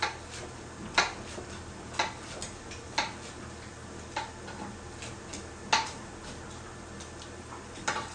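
Kitchen knife cutting crisp, dried white bread into cubes on a plastic cutting board: a sharp knock each time the blade goes through to the board, about once a second at an uneven pace.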